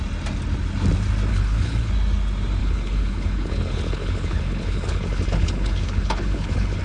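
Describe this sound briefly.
Land Rover 90's engine running steadily at low speed, heard from inside the cab while it crawls along a rutted mud lane, with scattered clicks and rattles over it.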